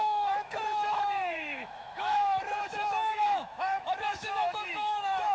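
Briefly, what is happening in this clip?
A man's voice yelling in long, high-pitched, wordless cries of joy at a goal just scored, loud and almost unbroken.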